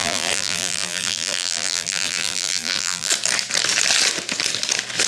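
A baseball card pack's wrapper crinkling as it is torn open, a dense run of crackles and small clicks.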